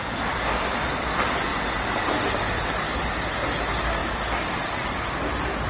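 Steady low rumble of vehicle traffic, with faint short high chirps in the second half.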